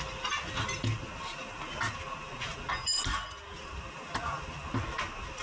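Metal tools and parts being handled: scattered clinks and knocks, the loudest about a second in, and a clink that rings briefly about three seconds in.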